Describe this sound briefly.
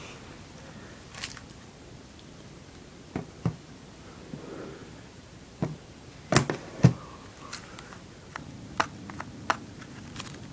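Hands handling a cardboard box and a CD in a plastic sleeve: scattered clicks and taps with crinkling of the plastic packaging.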